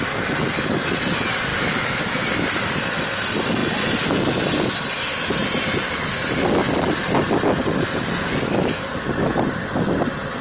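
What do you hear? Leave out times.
Tugboat's engine running under load as its hull breaks through harbour ice, with irregular cracking and crunching of the ice against the hull.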